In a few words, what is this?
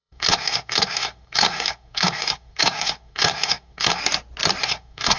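camera shutter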